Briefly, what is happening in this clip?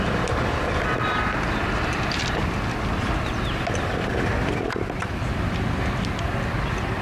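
Steady low rumble of an approaching electric freight train, heard from a distance, with scattered sharp clicks.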